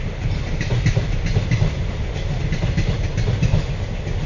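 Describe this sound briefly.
Passenger coaches of an Indian Railways express train rolling past: a steady low rumble with wheels clicking over the rail joints and a few sharp metallic clicks.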